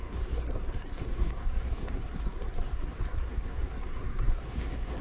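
Soft rubbing and scraping of a stack of trading cards being handled and squared in the hands, over a low steady hum.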